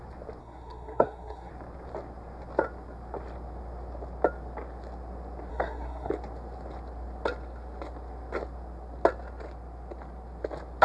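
Footsteps of two people walking on a wet dirt road: a string of short, uneven steps, some sharper than others and coming closer together near the end, over a steady low hum.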